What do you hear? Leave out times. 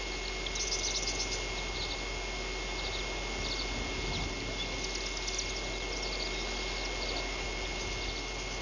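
Outdoor ambience.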